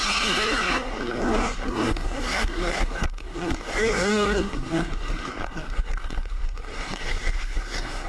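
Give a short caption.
Yamaha 85 two-stroke motocross bike engine revving hard, its pitch rising and falling again and again as the throttle is opened and shut through the corners and straights. A steady low wind rumble sits on the on-board microphone.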